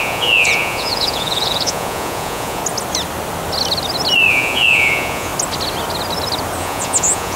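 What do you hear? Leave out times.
Small songbirds calling.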